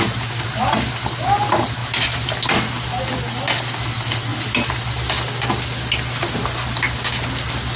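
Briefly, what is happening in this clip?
Squash fritters frying gently in shallow oil in a wok over low heat, a faint sizzle broken by irregular sharp clicks and taps as metal tongs turn them against the pan.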